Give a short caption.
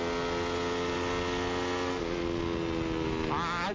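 Bored-up Yamaha Vixion 200's single-cylinder four-stroke engine pulling hard under steady throttle.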